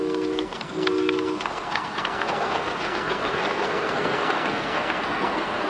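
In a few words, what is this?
miniature train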